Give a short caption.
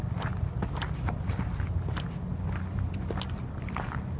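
Slow, uneven footsteps crunching on a gravel road.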